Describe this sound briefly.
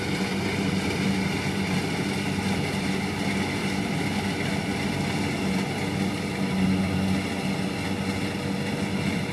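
Kubota combine harvester's diesel engine running steadily under load as it cuts rice, slowly growing quieter as the machine moves away.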